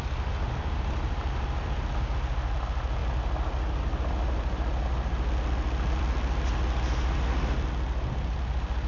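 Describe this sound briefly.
Semi truck's diesel engine running with a steady low drone.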